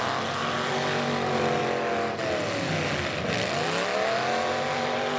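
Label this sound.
car engine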